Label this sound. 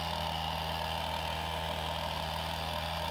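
truck engine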